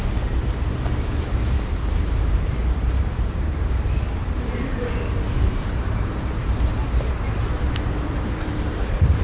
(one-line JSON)
{"title": "berlin, am treptower park: gartencenter - A100 - bauabschnitt 16 / federal motorway 100 - construction section 16: garden centre", "date": "2011-06-15 19:21:00", "description": "soundwalk through a garden centre\nthe federal motorway 100 connects now the districts berlin mitte, charlottenburg-wilmersdorf, tempelhof-schöneberg and neukölln. the new section 16 shall link interchange neukölln with treptow and later with friedrichshain (section 17). the widening began in 2013 (originally planned for 2011) and shall be finished in 2017.\nsonic exploration of areas affected by the planned federal motorway a100, berlin.\njune 15, 2011", "latitude": "52.49", "longitude": "13.46", "altitude": "38", "timezone": "Europe/Berlin"}